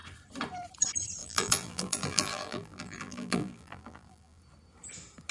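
A long Phillips screwdriver clicking and scraping as it undoes the small screws holding a boiler gas valve to its metal mounting plate. The clicks come in a busy cluster a second or two in and thin out toward the end.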